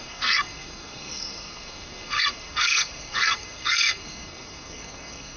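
Turquoise-fronted parrot (Amazona aestiva) giving six short calls: two about half a second apart, then, after a pause of nearly two seconds, four more in quick succession, about two a second.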